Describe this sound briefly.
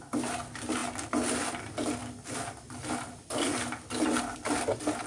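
Puffed fox nuts (makhana) stirred with a wooden spatula in a non-stick kadhai as they roast in ghee. They make a busy, irregular rattling and scraping as the light puffs tumble against the pan.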